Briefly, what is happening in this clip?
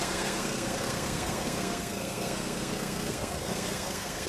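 Trail motorcycle engine running at fairly low, steady revs that rise and fall a little, with wind and rumble noise over it.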